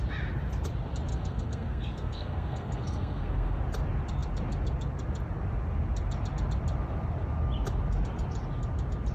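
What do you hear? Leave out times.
Tree squirrel making a long, irregular series of short, sharp chucking clicks while flicking its tail, the scolding alarm calls of an agitated squirrel.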